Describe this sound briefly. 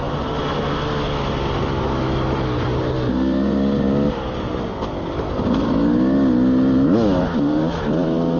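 Enduro motorcycle engine ridden hard, revving up and down with the throttle. The pitch climbs and falls, and it cuts back briefly several times before picking up again.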